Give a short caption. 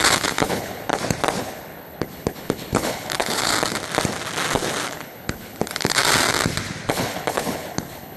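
Aerial fireworks going off in a continuous barrage of sharp bangs and crackling.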